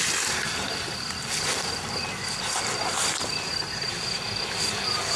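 Insects chirring with one steady high-pitched tone in a grassy field, with a few faint clicks near the start and around three seconds in.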